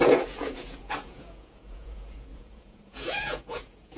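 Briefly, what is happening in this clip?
Fabric rustling and rubbing in irregular swishes as a pillow is worked into a thick red Christmas pillow cover.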